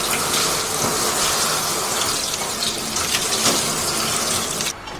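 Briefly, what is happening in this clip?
Liquid sounds over a steady background noise.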